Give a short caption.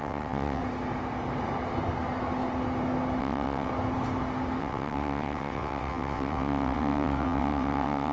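Running sound heard aboard a JR East Shonan-Shinjuku Line electric commuter train under way.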